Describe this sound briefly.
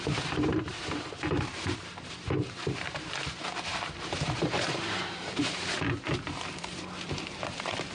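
Plastic bag and bubble wrap rustling and crackling in gloved hands as they are pulled open and unwrapped, in irregular handling bursts.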